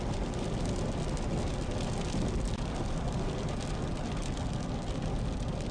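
Steady road and engine rumble inside a car driving on a wet road, with rain striking the vehicle in many small ticks.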